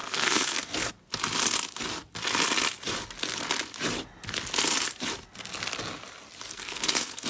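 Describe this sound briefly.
Hands kneading and squeezing pink slime with sprinkles mixed in.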